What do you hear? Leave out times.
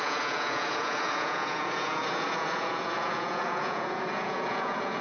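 Boeing 737 Next Generation jet's twin CFM56 turbofan engines at climb thrust just after takeoff.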